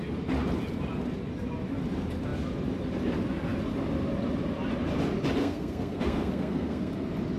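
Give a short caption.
Interior of an Oka 81-760/761 metro train pulling away and gathering speed.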